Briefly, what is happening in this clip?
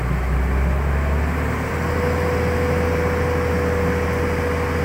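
Tata Hitachi hydraulic excavator's diesel engine running steadily with a low hum.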